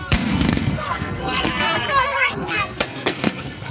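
Fireworks going off overhead: one sharp, loud bang just after the start, then more bangs about three seconds in.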